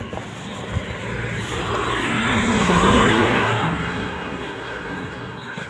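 A car passing on the street alongside: its tyre and engine noise swells to a peak about three seconds in, then fades away.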